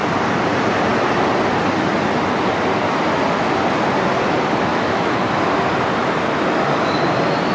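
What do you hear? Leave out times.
2007 Bombardier Challenger 300's two Honeywell HTF7000 turbofans at takeoff power.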